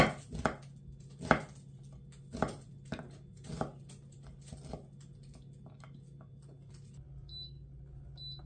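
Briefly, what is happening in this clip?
Kitchen knife chopping carrot into matchsticks on a wooden cutting board.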